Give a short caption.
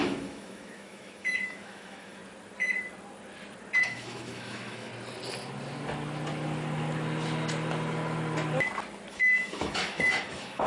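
Microwave oven softening butter.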